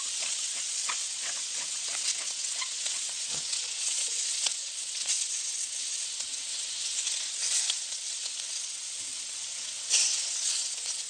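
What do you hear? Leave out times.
Baby potatoes and carrot chunks frying in hot oil in a pot: a steady sizzling hiss with scattered small pops and crackles.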